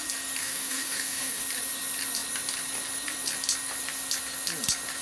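Aerosol spray-paint can hissing steadily as paint is sprayed onto a canvas, with a few short clicks near the end.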